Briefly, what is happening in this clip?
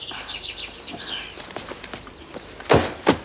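Birds chirping outdoors.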